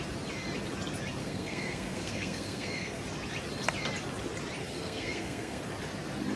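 A bird repeats a short, falling chirp roughly once a second over a steady outdoor background hiss. A single sharp click comes about three and a half seconds in.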